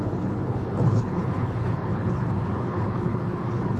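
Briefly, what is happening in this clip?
Car cabin noise while driving: a steady low road-and-engine rumble.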